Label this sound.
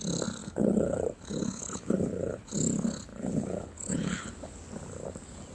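cat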